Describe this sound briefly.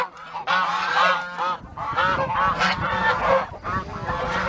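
A flock of Chinese geese honking over and over in short, arching calls, many overlapping.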